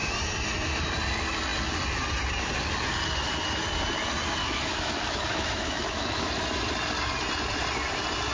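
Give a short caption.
Small electric motors and gearboxes of radio-controlled construction models whirring steadily, with a faint wavering whine over the top, as the toy machines work a heap of dirt.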